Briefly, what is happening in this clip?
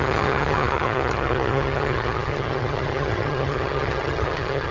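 An e-bike in motion: its electric motor runs with a steady, several-toned hum over a constant low rumble of wind on the microphone.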